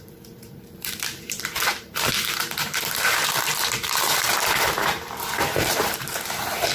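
Plastic and paper crinkling and rustling as a rolled diamond painting canvas and its bags of drills are handled and rolled up. It starts about a second in and is loudest around the middle.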